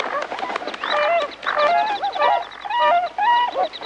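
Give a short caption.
Bewick's swans calling in a triumph display after driving off a rival.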